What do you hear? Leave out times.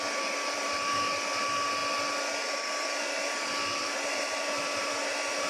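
Handheld hair dryer blowing steadily: a constant rush of air with a thin, steady whine.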